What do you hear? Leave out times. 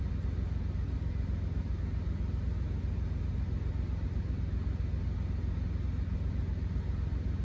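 Freightliner Cascadia's diesel engine idling, heard inside the cab as a steady low rumble.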